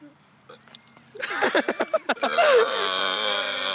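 A man's voice: a few loud syllables about one and a half seconds in, running into one long, drawn-out shout with his voice dipping in pitch.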